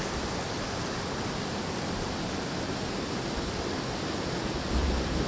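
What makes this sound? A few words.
waterfall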